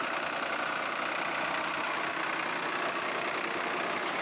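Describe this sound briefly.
Tractor-drawn paddy straw baler running steadily, engine and baling machinery together.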